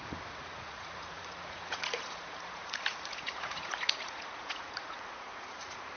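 Steady outdoor hiss of breeze by the water, with a scatter of small sharp clicks and light splashy ticks between about one and a half and five and a half seconds in.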